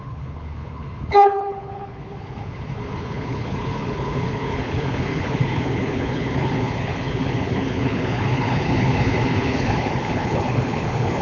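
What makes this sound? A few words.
train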